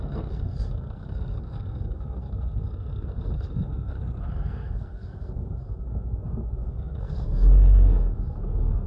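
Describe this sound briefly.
Car interior noise while driving slowly on a dirt road: a steady low rumble of engine and tyres.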